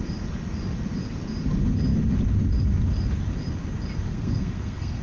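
Distant thunder rumbling, swelling about two seconds in and then fading back. Meanwhile a cricket chirps steadily, about twice a second.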